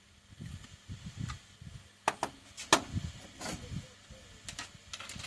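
Plastic casing of a WiFi modem being handled and turned over in the hand: a few sharp clicks and knocks, the loudest around the middle and a quick run of them near the end, over low rumbling handling noise.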